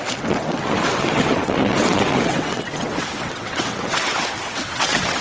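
Wind buffeting the microphone, a rushing noise that swells in gusts about one and a half seconds in and again near the end.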